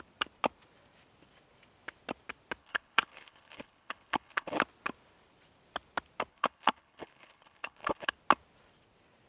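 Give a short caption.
Hatchet carving a small piece of wood on a stump chopping block.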